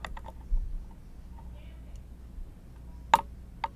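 Small metallic clicks of a lock pick and tension wrench moving in the keyway of a Corbin Russwin Emhart mortise cylinder: a few light ticks in the first second, then one sharp click and a smaller one near the end.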